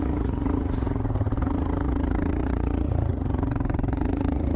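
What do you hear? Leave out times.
Motorcycle engine running steadily under way at low speed, its pitch shifting slightly now and then.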